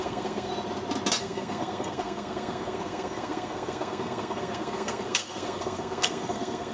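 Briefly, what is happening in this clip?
Automatic mini-bread baking machine with its batter depositor running: a steady mechanical hum with sharp metallic clicks and clacks now and then.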